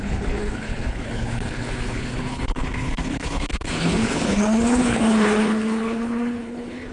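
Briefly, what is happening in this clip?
Lifted 2001 LB7 Duramax 6.6 L turbo-diesel V8 launching into a hard full-throttle pull.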